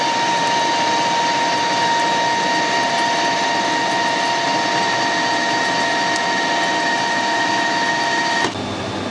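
Metal lathe turning a bar, taking a 1.5 mm cut: the machine runs steadily with a high, even whine from the cut. The whine stops suddenly near the end while the lathe keeps running.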